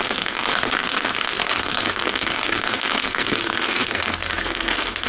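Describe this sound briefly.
Scattered raindrops and drips tapping irregularly on a wet nylon tent fly, over a light hiss of rain.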